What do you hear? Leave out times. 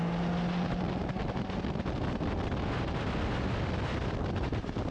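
Onboard sound of a 750 Formula racing car at speed: its engine running hard under heavy wind buffeting on the microphone.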